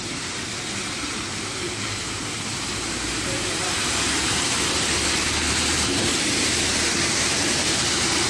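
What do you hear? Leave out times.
Articulated city bus driving past on a wet street: engine hum and tyre hiss on the wet road.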